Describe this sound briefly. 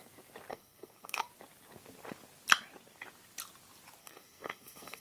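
A person chewing a mouthful of plant-based Beyond Burger on a soft bun with the mouth closed, picked up close by a lapel microphone: irregular soft wet smacks and mouth clicks, with a few sharper clicks scattered through.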